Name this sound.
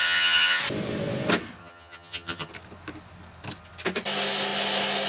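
disc sander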